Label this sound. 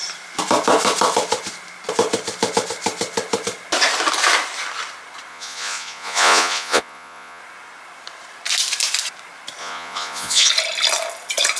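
ketchup bottle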